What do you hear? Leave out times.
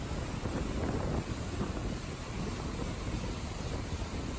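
Whitewater of a steep mountain creek cascade rushing loudly and steadily over the rocks.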